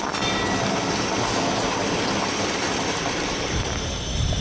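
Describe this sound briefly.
A high-output camping gas burner running under a pot with a steady rushing noise.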